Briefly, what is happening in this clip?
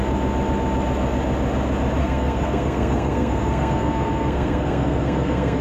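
Ship's engine room machinery running: a loud, steady diesel-engine drone with constant hum tones.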